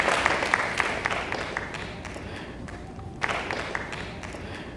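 Audience applause fading out over the first two or three seconds, then a brief second flurry of clapping about three and a half seconds in that dies away.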